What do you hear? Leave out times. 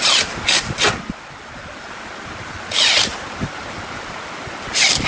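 Short scraping strokes of a hand tool working wood, coming in pairs and threes with pauses between.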